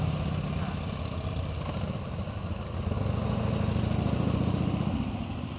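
Several motorcycle engines running at low speed in a slow parade. The low engine note swells as a bike comes close near the start, eases, then swells again from about three to five seconds in.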